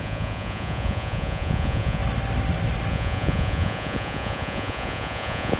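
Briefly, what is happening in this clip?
Yanmar EF725T tractor's diesel engine running steadily in the field, with a faint steady whine above it and a few knocks.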